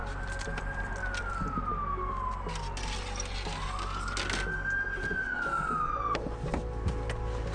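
A wailing siren, its pitch slowly rising and falling in two long sweeps.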